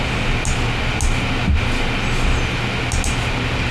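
A few faint, irregularly spaced computer mouse clicks over a steady low hum, with one soft low thump about halfway through.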